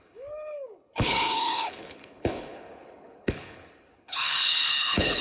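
Fireworks going off: five sharp bangs, roughly a second apart, with hissing, whistling rocket bursts between them.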